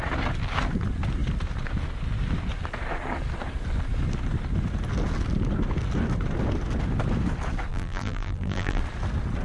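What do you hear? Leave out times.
Wind buffeting the microphone of a camera riding on a downhill mountain bike, a steady loud rumble, with the rattle and clatter of the bike running fast over a rocky dirt trail.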